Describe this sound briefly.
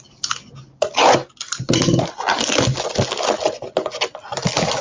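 A trading-card blaster box being torn open and its foil packs pulled out: a long run of ripping, crinkling wrapper and cardboard rustling with sharp crackles.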